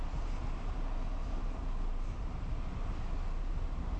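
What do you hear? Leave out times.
Steady wind noise and road rumble on the microphone of a handlebar-mounted GoPro HERO11 on a moving bicycle, its wind reduction switched off.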